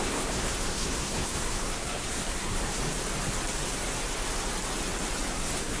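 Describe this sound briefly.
Steady heavy rain with low rolling thunder.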